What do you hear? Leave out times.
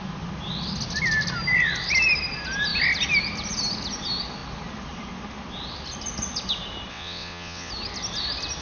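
Several wild songbirds singing in overlapping phrases of quick chirps and trills, over a steady outdoor background hiss.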